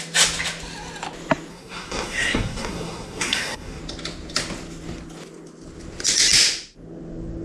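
A mountain bike dropper seatpost and saddle being handled and slid into the bike's seat tube: scattered clicks, scrapes and light rattles, with a quick run of sharp clicks about six seconds in.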